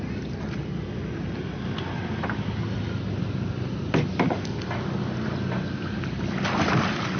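A man dropping into the river beside a small boat, a loud splash and sloshing of water near seven seconds in. Two sharp knocks come about four seconds in, over a steady low hum.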